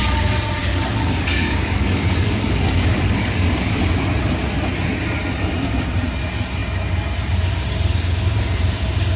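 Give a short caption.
Multi-unit Union Pacific diesel freight locomotive consist rumbling past and pulling away, a steady low engine rumble.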